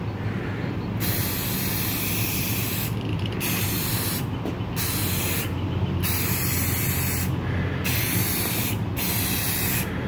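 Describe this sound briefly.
Rust-Oleum gloss clear aerosol can spraying in passes.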